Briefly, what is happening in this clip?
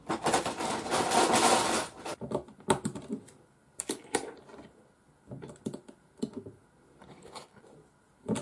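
Loose plastic Lego bricks clattering as hands rummage through plastic storage boxes and drawers of parts, with many separate clicks of pieces being picked up and set down.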